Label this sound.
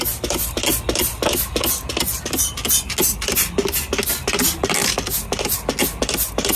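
spray bottle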